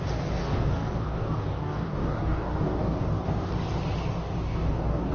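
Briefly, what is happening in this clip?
Strong wind buffeting the microphone in a loud, steady rumble, over the low running of the Sunseeker 76's engines and thrusters as it manoeuvres off the berth, with water churning below.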